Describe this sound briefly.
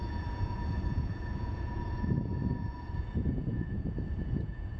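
Freight train cars rolling past on a curve: a steady heavy rumble with irregular clanks from the wheels, and thin high-pitched wheel squeal held over it.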